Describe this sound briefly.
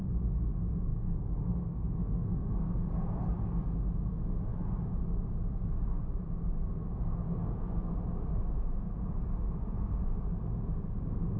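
A car driving along a city road: a steady low rumble of engine and tyre noise that runs on without a break.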